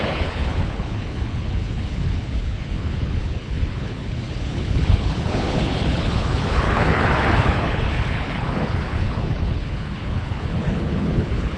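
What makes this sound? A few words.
ocean surf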